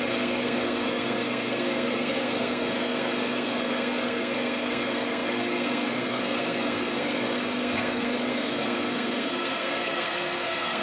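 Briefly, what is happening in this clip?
Vutek UV-curable flatbed printer running: a loud, steady machine whir with several steady hums.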